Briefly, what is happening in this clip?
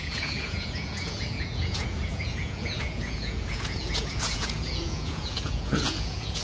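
Free-range chickens clucking.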